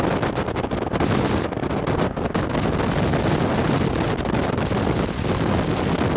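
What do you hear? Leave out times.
Wind buffeting the microphone together with road and engine noise of a car driving along, the camera held out of its window.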